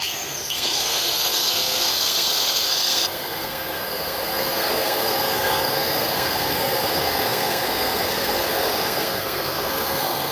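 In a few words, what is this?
electric planer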